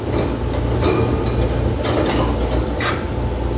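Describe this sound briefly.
Irregular small clicks and taps, about eight or nine, from a cockatiel and budgies moving about their wire cage: beaks and feet on the bars and perches.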